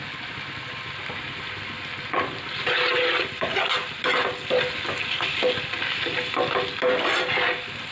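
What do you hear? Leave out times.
Onion-tomato masala frying and sizzling in oil in a frying pan, stirred with a spoon that scrapes the pan in repeated bursts over a steady sizzle.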